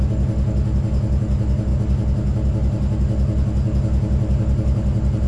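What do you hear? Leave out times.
A steady mechanical drone, like a running engine or heavy machine, with a fast, even pulse in its low hum.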